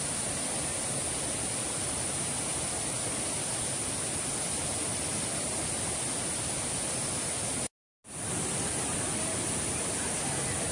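Steady rush of water tumbling over rocks in the overflow stream below a reservoir spillway. It breaks off for a moment about two-thirds of the way through, then carries on just as steady.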